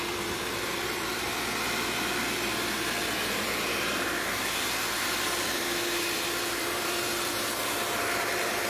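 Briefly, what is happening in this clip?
Portable flood-water pump's engine running steadily with a constant hum, water gushing from its discharge hose.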